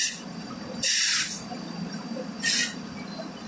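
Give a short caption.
Silage wrap stretch film being pulled off its roll by hand, in loud bursts of hiss-like noise.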